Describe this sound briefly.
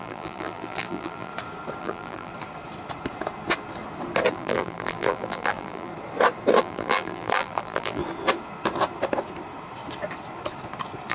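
Close-miked eating by hand.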